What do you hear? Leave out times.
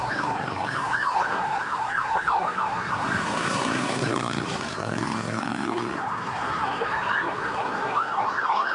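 Emergency vehicle siren.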